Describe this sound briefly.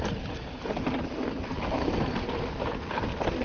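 Mountain bike descending a rocky dirt trail: tyres rolling over dirt and stones, with frequent knocks and rattles from the bike over the bumps and wind buffeting the microphone.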